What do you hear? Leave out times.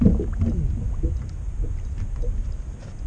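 A hooked largemouth bass thrashing and splashing at the water's surface beside a boat as it is played and netted.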